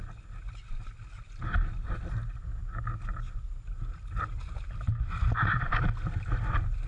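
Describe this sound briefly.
A dog wading through a shallow stream, water sloshing and splashing irregularly around its legs over the steady run of the stream.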